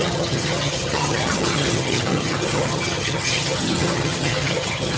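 Steady rushing noise, like water running from a tap.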